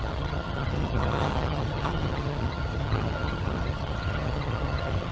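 Truck backup alarm beeping at an even pace while the truck reverses, over the low, steady running of its diesel engine, heard from inside the cab.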